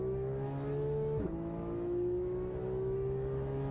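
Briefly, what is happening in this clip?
2015 Porsche 911 GT3 (991.1), naturally aspirated 3.8-litre flat-six with a GMG aftermarket exhaust, accelerating hard.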